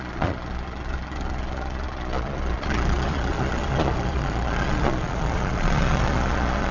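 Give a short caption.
Diesel farm tractor with a front loader running.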